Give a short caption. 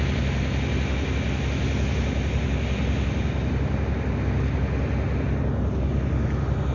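A boat's engine running steadily under way, a constant low drone, mixed with an even rush of water and wind.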